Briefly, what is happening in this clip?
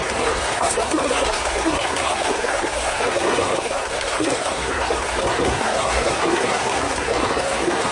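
Water rushing through a breach in a beaver dam and down the draining channel, a steady stream of running water.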